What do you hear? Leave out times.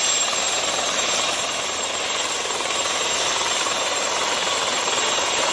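Mosquito XET single-seat helicopter hovering low.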